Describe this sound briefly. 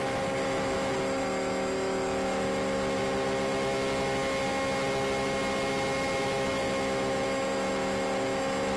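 Motors and propellers of a radio-controlled model C-124 Globemaster running steadily in flight, heard from a camera on board the model: an even hum of several steady tones over a hiss.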